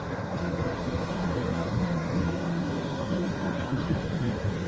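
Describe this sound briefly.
Sonalika DI-50 RX tractor's diesel engine running steadily under load as it drags a tillage implement through flooded paddy mud.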